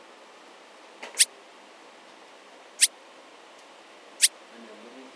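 Three short, sharp high-pitched clicks about a second and a half apart over a steady hiss, with a fourth right at the end.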